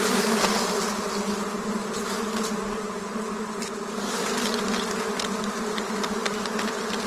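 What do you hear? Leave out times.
A swarm of wild honeybees buzzing steadily around their comb as it is cut from a bush.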